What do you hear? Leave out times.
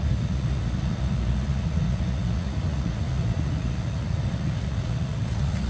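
Steady low rumble of a moving passenger train, heard from inside the carriage, with a faint steady hum over it.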